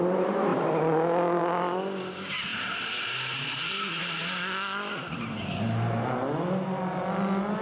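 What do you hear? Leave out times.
A Ford Focus RS WRC rally car's turbocharged four-cylinder engine revving hard, its pitch climbing and dropping again and again through gear changes and lifts, with tyres squealing as the car slides through tight turns.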